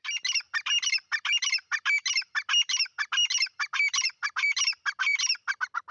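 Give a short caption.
Grey francolin calling.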